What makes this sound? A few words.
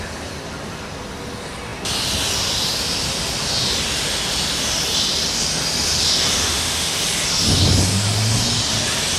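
steam locomotive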